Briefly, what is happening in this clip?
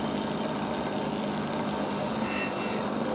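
Bench grinder running with a steady hum while its wire wheel scrubs the rust off a rusty steel mill file pressed against it: a continuous scratchy hiss of wire bristles on metal.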